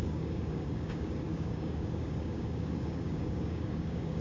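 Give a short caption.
Steady low drone of an aircraft cabin in flight: engine and airflow noise heard from inside the plane.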